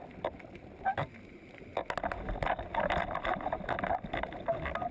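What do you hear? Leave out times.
Underwater sound heard through the snare-mounted GoPro's housing.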